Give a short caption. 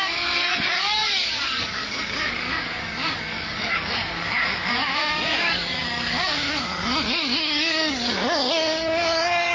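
Two HPI Trophy Truggy nitro RC trucks racing, their small glow-fuel engines buzzing at a high pitch and revving up and down again and again as they accelerate and back off.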